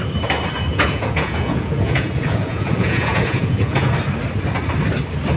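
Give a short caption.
Passenger train coaches rolling past: a steady wheel rumble and clatter over the rail joints.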